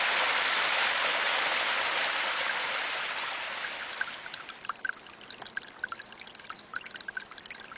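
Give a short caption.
Stream water rushing steadily.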